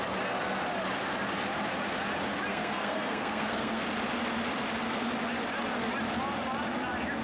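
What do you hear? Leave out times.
A field of IMCA Hobby Stock race cars running together on a dirt oval, their engines blending into one steady drone with faint rises and falls in pitch.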